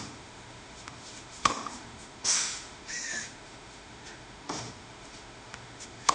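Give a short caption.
Tennis balls struck with rackets in a groundstroke drill.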